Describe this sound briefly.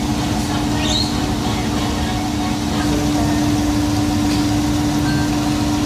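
A steady low mechanical hum at one constant pitch, with a rumble beneath it.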